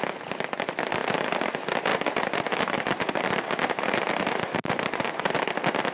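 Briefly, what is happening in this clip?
Fireworks display in a sustained volley.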